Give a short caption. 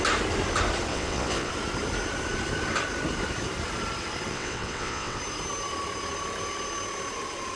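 Chevy 350 small-block V8 running at idle, heard close up through the bus's open engine cover.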